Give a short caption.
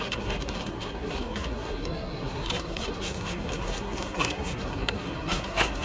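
Rubbing and scraping on a body-worn camera's microphone over a steady rushing noise with a low rumble, dotted with many small ticks.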